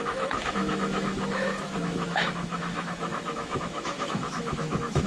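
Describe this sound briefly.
A dog panting rapidly and steadily.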